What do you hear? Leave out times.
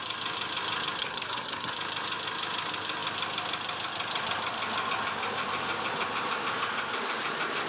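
Mitsubishi Strada Triton GLS engine idling with a rapid, steady tak-tak-tak knock and a rattling chatter from the valves. The mechanic hears it as a rough-running engine with its valve clearances out of adjustment.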